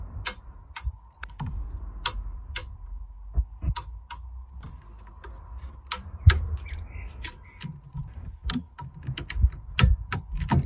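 Ratchet wrench clicking as exhaust fasteners at the turbo are turned, in sharp single clicks at uneven intervals, at times about two a second, with short pauses between strokes.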